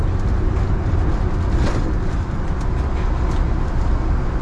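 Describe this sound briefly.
Steady low rumble of a road vehicle driving along a city street, engine and road noise without a break.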